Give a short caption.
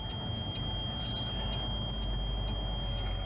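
Semi truck's diesel engine running at low speed, heard inside the cab, with a steady high-pitched tone held over it.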